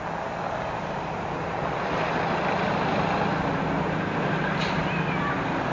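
Street traffic: a car engine's steady hum with tyre and road noise, growing louder about two seconds in as the vehicle sound comes closer, with a single short click near the five-second mark.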